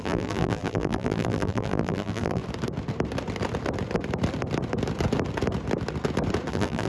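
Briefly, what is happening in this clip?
Race car engine running hard with a dense, rapid crackle of exhaust pops, loud and unbroken.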